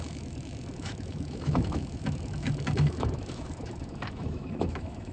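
Small outboard motor running steadily with a low hum, with several short knocks and clatters of fishing gear being handled on the boat, the loudest about one and a half and two and a half seconds in.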